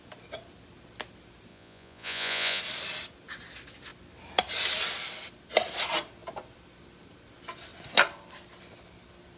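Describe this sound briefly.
Handling noise from a vintage cigarette dispenser being moved and turned over by hand.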